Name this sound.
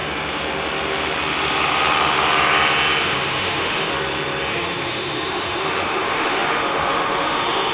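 paramotor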